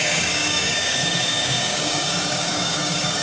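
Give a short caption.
A CNC router's air-cooled HSD 4.5 kW spindle runs at speed while a small engraving bit cuts letters into granite. The spindle gives a steady whine over the grinding of the bit in the stone, unbroken throughout.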